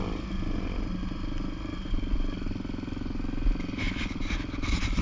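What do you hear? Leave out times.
Motorcycle engine running throughout, its pitch rising and falling as it is revved.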